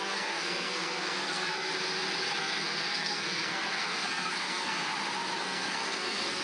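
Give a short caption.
A pack of old saloon race cars' engines running together as they lap an oval track, blending into one loud, steady mass of engine noise.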